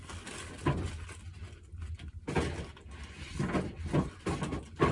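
Light rustling and a few soft knocks from things being handled, with a quieter pause in the middle.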